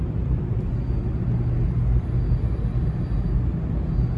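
Low, steady rumble of a subway train moving in the tunnel, heard from an underground station platform.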